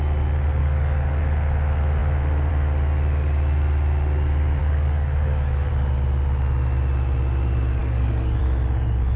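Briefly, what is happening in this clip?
EOS 150 paramotor engine and propeller running steadily in flight.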